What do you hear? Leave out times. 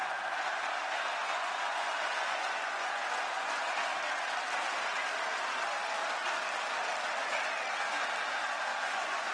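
Stadium crowd cheering and applauding a home-team goal, a loud, steady roar of many voices and clapping.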